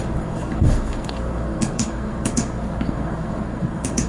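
A few faint computer mouse clicks over near-silent room tone, a soft thump a little under a second in and several sharper clicks around the two-second mark.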